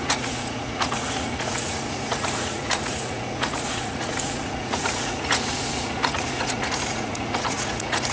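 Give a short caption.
Circular sock knitting machine running.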